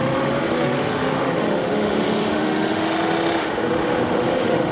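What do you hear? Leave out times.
Two hot rods accelerating hard off the drag strip start line, their engines rising steadily in pitch as they pull away down the track.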